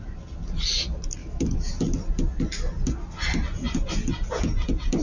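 Pen writing and tapping on a paper worksheet on a desk: a run of irregular small clicks and short scratches, with a low steady hum underneath.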